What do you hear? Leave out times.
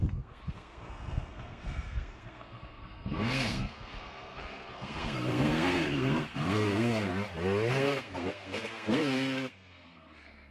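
Honda CR250 two-stroke single-cylinder motocross bike engine revving up and down repeatedly as it is ridden.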